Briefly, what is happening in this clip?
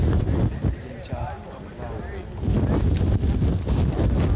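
Men's voices talking close by, with gusty wind rumble on the microphone.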